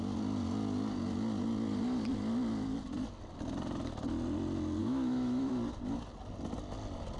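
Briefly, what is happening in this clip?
Off-road dirt bike engine under load on a trail, its pitch rising and falling over and over as the throttle opens and closes, with a few brief drops where the throttle is shut off.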